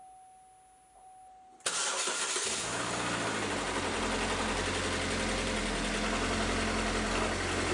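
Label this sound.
car engine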